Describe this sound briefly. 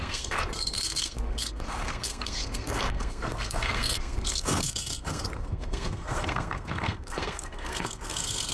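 Loose metal washers and nuts clinking and jangling in an irregular patter as they are raked and sorted by hand on a rubber bench mat.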